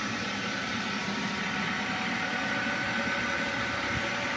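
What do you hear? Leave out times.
Skip loader truck's engine running with its hydraulic arms working, lifting a steel builder's skip onto the truck bed, with a steady hum and whine and several metal clanks and knocks from the skip and its chains.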